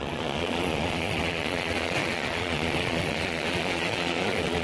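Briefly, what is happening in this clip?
Sea surf on a sandy beach.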